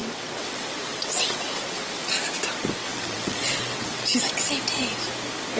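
Soft whispering in short breathy bursts, with a faint low hum starting about halfway.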